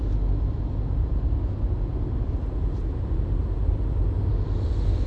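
Steady low outdoor rumble with no distinct machine tone, joined by a soft hiss about four and a half seconds in.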